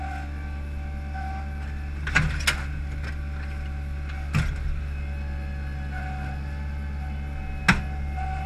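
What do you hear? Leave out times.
Hydromak paving machine running steadily, with sharp knocks from the paver clamp and concrete pavers as a layer of H-profile stones is gripped and lifted.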